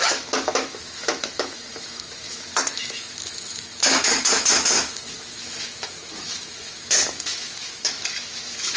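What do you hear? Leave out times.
Metal spoon scraping and clanking against a wok as stir-fried beans and potatoes are turned over, in short spells of quick strokes with quieter pauses between.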